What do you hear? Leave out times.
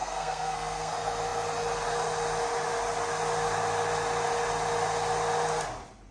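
Electric hand blender running steadily, its blade whirring in a tall plastic beaker of liquid coffee mix.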